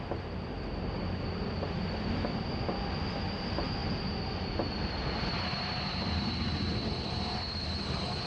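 Vickers Viscount's four Rolls-Royce Dart turboprop engines on landing approach, a steady high-pitched whine over a broad engine rush that dips slightly in pitch partway through and grows louder as the airliner comes closer.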